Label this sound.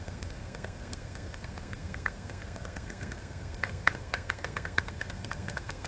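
book pages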